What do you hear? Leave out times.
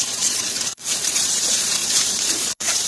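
Kanda poha frying and being stirred in a nonstick pan: a steady sizzle with short scrapes and taps of a steel spoon and a wooden spatula against the pan.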